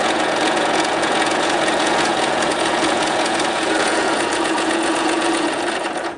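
Bernina sewing machine running steadily, stitching a straight seam down two fabric strips sewn together, then stopping near the end.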